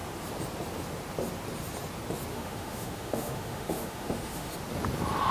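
Marker writing on a whiteboard: faint, irregular scratching strokes and light taps as a formula is written out.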